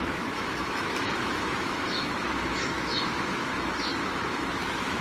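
Steady rushing background noise with no speech, with a few faint, short high chirps about two and four seconds in.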